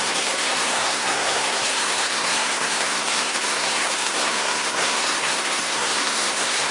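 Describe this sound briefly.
A long hanging string of Chinese firecrackers going off in one continuous, dense, rapid crackle that starts abruptly and stays steady and loud throughout.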